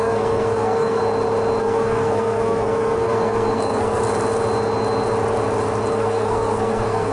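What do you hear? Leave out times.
Vacuum cleaner running with a steady whine through its hose wand.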